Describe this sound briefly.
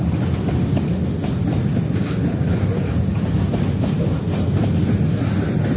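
Container wagons of a long freight train rolling slowly past over the rails.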